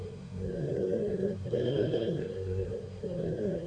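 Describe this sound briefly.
Cavernous bronchial breath sounds heard over the chest: low-pitched and hollow, about three breaths, with a brief pause between inspiration and expiration and expiration as long as or longer than inspiration. The sign of an underlying lung cavity with irregular walls or an open pneumothorax.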